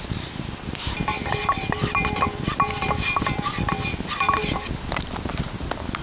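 A wooden spoon stirring in a metal cup, knocking against its sides so the cup clinks and rings briefly, repeatedly for about three seconds; a few sharp clicks follow near the end.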